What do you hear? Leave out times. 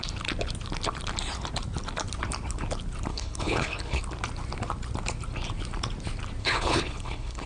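Wet mouth noises of a dog drinking: dense, irregular clicking, smacking and slurping, with a few louder smacks.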